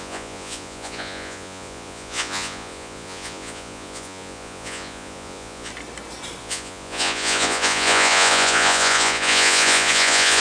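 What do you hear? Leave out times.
Clear plastic bag holding dried vanilla beans crinkling as it is handled.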